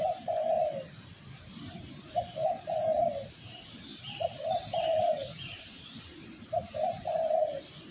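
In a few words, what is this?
dove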